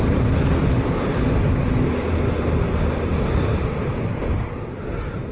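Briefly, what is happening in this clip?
BMW K1200RS inline-four engine running under way, heard from the rider's helmet camera together with wind noise.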